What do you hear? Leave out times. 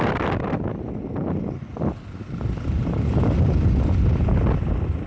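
A motor vehicle running as it moves along a road, with loud, uneven rumble and wind buffeting on the microphone.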